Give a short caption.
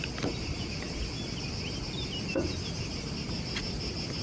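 Insects chirring steadily in a high, even band, with scattered light clicks of playing cards being laid and dealt on a wooden table.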